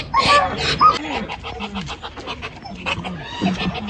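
Muscovy ducks huffing and hissing in quick breathy puffs, with a few short, low falling notes.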